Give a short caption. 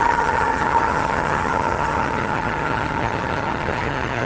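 CSX double-stack intermodal train rolling past, its well cars running steadily over the rails.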